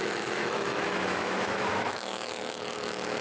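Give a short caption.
A field of Bandolero race cars lapping the oval, their small single-cylinder engines buzzing together as a continuous drone, with several pitches drifting up and down as the cars come off and go into the turns.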